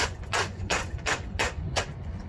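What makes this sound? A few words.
rake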